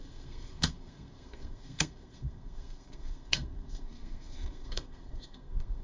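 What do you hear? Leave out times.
Trading cards and packs being handled with gloved hands: a few sharp clicks and light rustling, over a faint steady hum.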